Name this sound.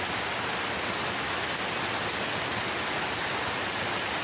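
rain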